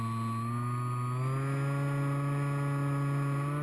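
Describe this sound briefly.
Steady whirring hum of the Bixler's electric motor and propeller with wind rush.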